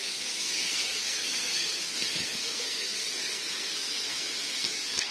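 Steady, even hiss of outdoor noise, with a short run of clicks about five seconds in.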